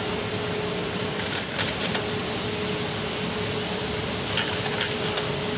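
Benchtop automatic taping machine for USB charger shells running, wrapping protective film: a steady motor hum with small groups of sharp mechanical clicks as it cycles. A louder rough, noisy burst comes just after the start.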